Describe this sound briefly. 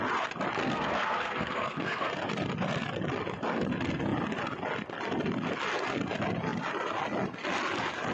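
Wind buffeting a phone microphone on a moving motorbike, mixed with road and engine noise.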